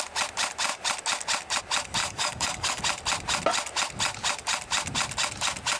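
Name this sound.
airsoft gun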